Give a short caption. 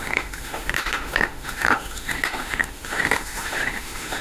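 Close-up crunching and chewing of pieces of baked, unglazed terracotta clay pot.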